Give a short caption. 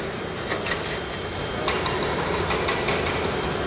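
Wuppertal Schwebebahn suspension railway car running along its overhead steel rail into a station and stopping, steel wheels squealing on the rail.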